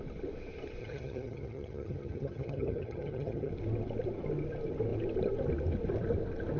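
Underwater water noise picked up through a camera housing: a dense muffled rush with crackly bubbling and low rumbles.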